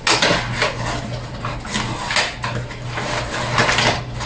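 Paper flour bag rustling and crinkling in repeated short bursts as it is handled, over a faint steady low hum.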